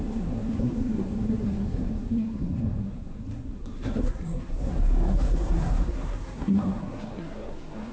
recorded june 16, 2008. - project: "hasenbrot - a private sound diary"